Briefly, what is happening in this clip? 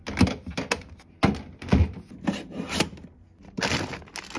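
Bottles and jars being set into the clear plastic door shelves and bins of a refrigerator: a steady string of light knocks and clacks of glass and plastic against plastic.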